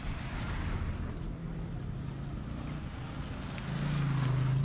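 Street traffic: a steady wash of road noise with a motor vehicle's engine hum, which grows loudest as a vehicle passes close about four seconds in.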